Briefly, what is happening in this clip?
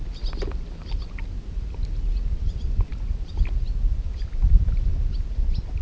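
A hooked carp splashing and thrashing at the water's surface beside a float tube, with water sloshing and scattered small ticks over a low rumble.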